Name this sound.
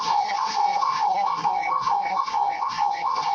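siren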